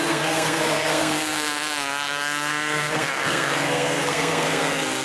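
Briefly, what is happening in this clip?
Several 270-class micro sprint car engines racing on a dirt oval, running high and loud, their pitch repeatedly rising and falling as the cars accelerate down the straights and lift into the turns.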